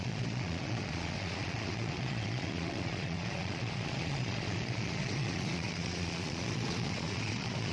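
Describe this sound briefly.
Floodwater rushing and washing across a street while cars and motorbikes drive through it: a steady wash of water over a low traffic rumble.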